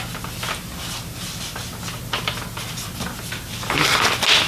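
Mostly near silence, with faint pen-on-paper scratching. Near the end paper rustles, with one sharp tap.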